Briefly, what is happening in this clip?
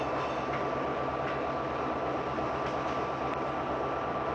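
Diesel locomotive running close up as the train moves, a steady engine drone with a constant whine over it and the wheels rolling on the rails.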